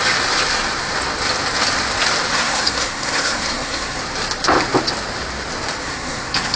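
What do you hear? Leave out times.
Battered Korean melon peel strips frying in oil in a frying pan.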